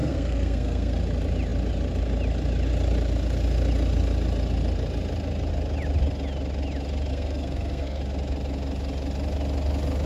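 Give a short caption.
A vehicle engine running with a steady low rumble that grows gradually louder.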